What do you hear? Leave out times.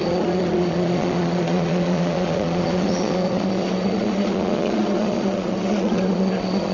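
Detachable chairlift terminal machinery whining.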